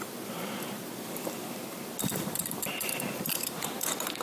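Channel-lock pliers and a putty knife clicking against a brass hose fitting as its top is screwed back on: a quick, irregular run of small sharp clicks that starts a little over one and a half seconds in.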